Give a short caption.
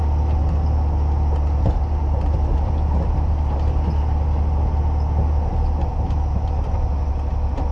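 Heavy diesel truck engine and road noise heard inside the cab of a sugarcane road-train truck while driving, a steady low drone with no change in pace.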